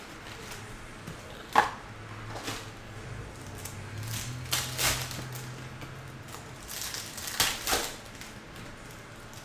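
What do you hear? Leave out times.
Foil trading-card pack wrappers crinkling and tearing open, with cards being slid and handled: irregular sharp crinkles and rustles.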